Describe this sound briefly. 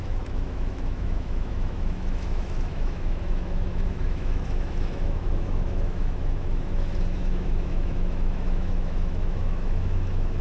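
Low, steady rumble of the 768-foot lake freighter John G. Munson under way as she gains speed through the ship canal. It grows gradually louder as the stern draws near, with a faint steady hum above it.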